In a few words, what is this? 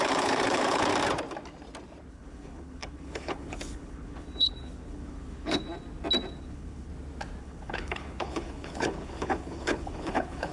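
sewing machine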